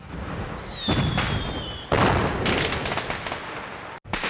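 Fireworks and firecrackers going off: a thin whistle sliding slightly down in pitch, over a rapid crackle of bangs. The loudest bang comes about two seconds in, and there is a brief break near the end.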